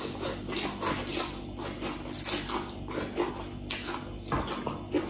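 A person chewing a mouthful of rice noodle salad, faint irregular wet smacks and small mouth clicks.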